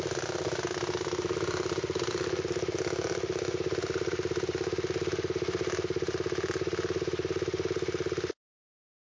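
Dirt bike engine running steadily at low revs close by, with a fast, even pulsing beat; it cuts off abruptly near the end.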